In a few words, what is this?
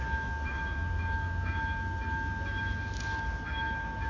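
train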